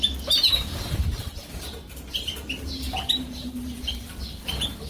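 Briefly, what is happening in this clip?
Canaries and other small songbirds bathing in a shallow water tray, their wings fluttering and splashing the water, with many short high chirps throughout over a faint low hum.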